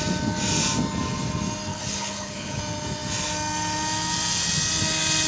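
Small electric motor and propeller of a radio-controlled model plane whining steadily in flight, a thin drone that grows louder near the end as the plane comes closer. The motor is short of thrust for the plane.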